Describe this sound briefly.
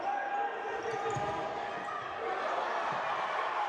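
Live indoor futsal play: the ball thuds as it is kicked and bounces on the hardwood court, under continual shouting voices echoing in a large sports hall.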